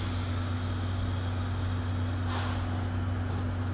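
Steam locomotive (C11 class) standing at rest, giving a steady low hum, with two short hisses of released steam or air, one at the start and one about two and a half seconds in.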